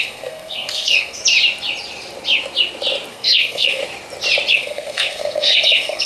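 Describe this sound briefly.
Small birds chirping over and over.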